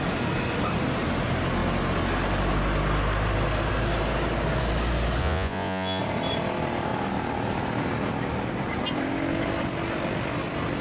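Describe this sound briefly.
Heavy diesel trucks drive past with their engines running, amid general road traffic noise.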